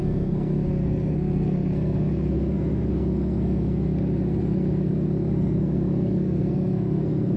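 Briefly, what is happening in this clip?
The nine-cylinder Pratt & Whitney R-1340 Wasp radial engine of a North American Harvard running steadily in flight, heard loud from inside the cockpit.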